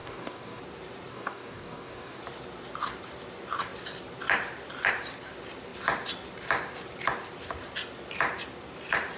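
Kitchen knife slicing bitter melon on a wooden cutting board: a few light taps at first, then steady knife strokes on the board about twice a second from about halfway in.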